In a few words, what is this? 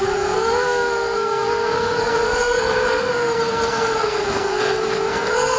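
drone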